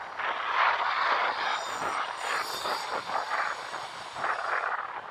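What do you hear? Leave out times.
Riding noise from a motorcycle.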